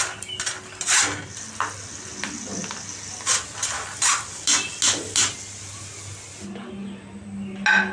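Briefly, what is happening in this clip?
Metal spoon stirring and tossing peanuts frying in oil inside a steel mesh strainer, with repeated light clicks, taps and scrapes against the mesh and rim over a faint sizzle.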